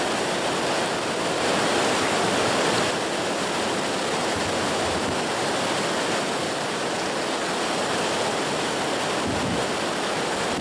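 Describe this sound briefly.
Wide ledge waterfall on a creek, whitewater rushing steadily over the drop.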